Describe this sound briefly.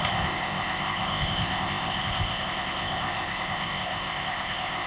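Blade 350QX quadcopter's electric motors and propellers whirring steadily, heard close from the camera mounted on the drone itself, the pitch shifting slightly now and then as the throttle adjusts.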